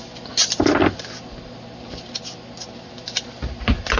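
Scattered light clicks and taps of a weapon light and mold parts being handled and fitted together on a workbench: a small cluster about half a second in, then a few more near the end.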